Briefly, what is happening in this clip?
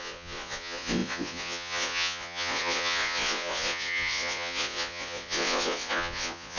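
Cardboard packaging and plastic wrap being torn and crinkled by hand while a scooter box is opened.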